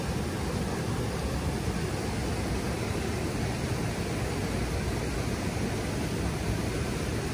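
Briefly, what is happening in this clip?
Rushing water of a mountain stream, a steady hiss with no pauses.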